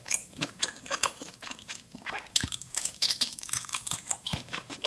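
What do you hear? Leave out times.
Close-miked wet chewing of spicy malatang soup ingredients: a quick, irregular run of moist clicks and mouth sounds.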